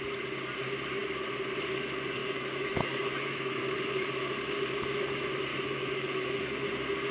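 Boat engine running steadily while under way, a constant hum over the rush of water along the hull.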